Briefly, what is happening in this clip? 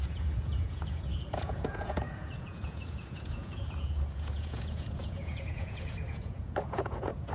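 Duck eggs being picked out of a ground nest and set into a plastic bowl, with scattered knocks and clicks as shells touch the bowl and each other, over rustling in dry leaves. Short bird calls come and go.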